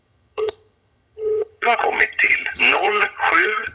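Two short beeps of a telephone line tone, both at the same pitch and a little under a second apart, as an unanswered phone call ends. A woman's voice begins talking right after.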